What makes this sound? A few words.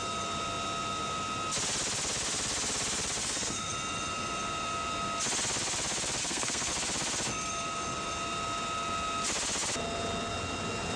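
machine gun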